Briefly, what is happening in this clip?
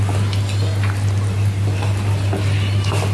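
Spatula stirring thick cake batter in a glass bowl: faint wet scraping with scattered light clicks against the bowl, over a steady low hum.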